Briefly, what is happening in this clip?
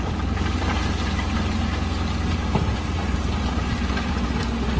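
Heavy earthmoving machine's diesel engine running steadily.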